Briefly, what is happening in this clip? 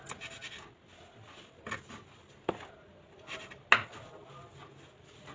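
Hands tearing apart a dry smoked mackerel tuna on a bamboo cutting board: scratching and crackling of the dried skin and flesh, with small clicks and a few sharp knocks against the board, the loudest two late on.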